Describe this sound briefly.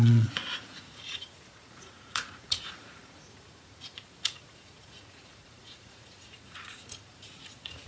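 Small plastic model-kit parts being handled and pressed together by hand.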